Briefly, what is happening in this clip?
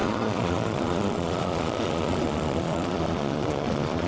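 Steady city street traffic noise.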